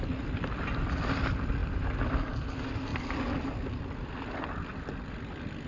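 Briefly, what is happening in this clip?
Mountain bike riding over rough trail: tyres rolling on dirt and stones, with many short knocks and rattles from the bike over bumps and a steady buzz. Wind is on the microphone.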